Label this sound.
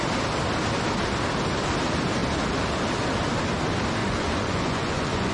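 river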